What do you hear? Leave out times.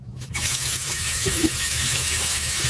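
Metal tools scraping and packing foundry moulding sand around a cleaver pattern.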